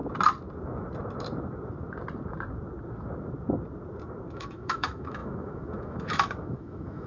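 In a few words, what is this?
rifle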